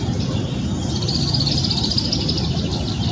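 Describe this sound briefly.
Small birds chirping and trilling now and then over a steady low outdoor rumble.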